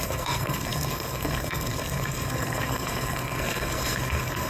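Thick red ambotik masala gravy bubbling on a simmer in a steel pot, with one short clink of the metal ladle against the pot about half a second in.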